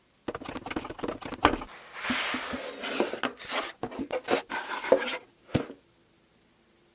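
A quick run of light clicks, knocks and rubbing as objects are set down on a wooden TV bench and its doors and shelves are handled, ending in one sharp knock about six seconds in.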